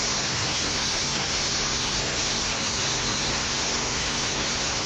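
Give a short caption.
High-pressure water jets of an automatic car wash spraying onto a car's body, a steady loud hiss that holds the same level throughout.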